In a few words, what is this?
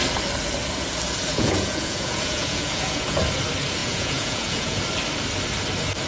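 frying onions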